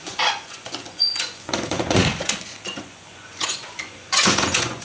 Sound effects > Other mechanisms, engines, machines
Messing with doors on a closet. Recorded with my phone.